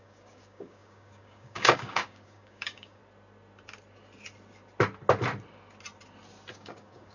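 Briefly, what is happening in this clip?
A utility-knife blade scraping and clicking against a small plastic project box as the plastic is trimmed by hand.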